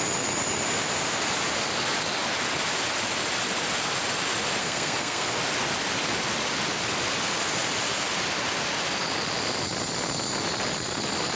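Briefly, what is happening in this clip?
Handheld electric stone cutter running under load as it cuts through a granite slab: a loud, steady high-pitched whine and grinding rush. The pitch of the cut dips briefly a few times as the load on the blade changes.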